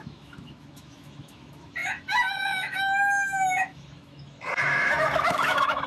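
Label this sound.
rooster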